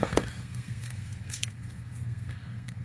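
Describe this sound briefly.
Sharp clicks and light rattles of a plastic-handled screwdriver being worked out of a moulded plastic tool-kit tray and handled.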